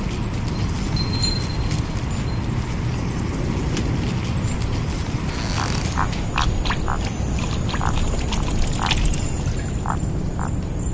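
Pond nature ambience: frogs croaking in short, irregular calls that grow frequent about halfway through, with faint high chirps over a steady low background.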